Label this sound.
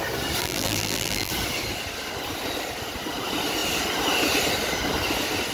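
train horn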